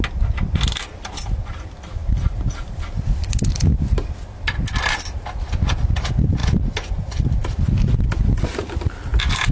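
Steel bolts clinking against the metal of a bulldozer's clutch and brake housing as they are handled and set in place. There are several sharp metallic clinks over a low rumble.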